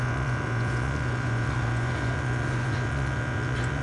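Steady low electrical hum with fainter, higher steady tones above it, unchanging throughout.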